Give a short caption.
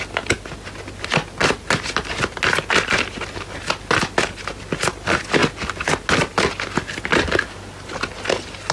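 A deck of oracle cards shuffled by hand: papery snaps, slaps and flutters in irregular clusters, with short pauses between rounds.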